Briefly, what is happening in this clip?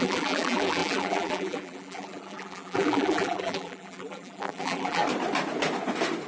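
Domestic pigeons cooing, a run of low warbling coos one after another with hardly a pause. A few short knocks and rustles come in between.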